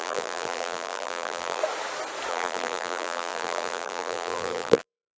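Shallow pool water splashing and churning steadily as people and dogs wade through it, with faint voices in the background. About four and a half seconds in it stops with a sharp click and the sound drops to dead silence.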